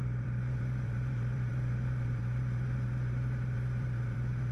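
Cessna 206 Stationair's piston engine and propeller droning steadily in flight, heard inside the cabin, with a strong, unchanging low hum.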